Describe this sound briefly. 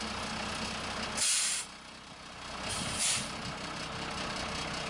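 International DT466 7.6-litre inline-six turbo diesel of a dump truck running steadily while the dump bed is lowered.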